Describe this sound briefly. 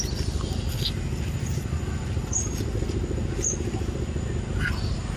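Outdoor ambience around a troop of macaques: a steady low rumble with scattered faint, short high chirps.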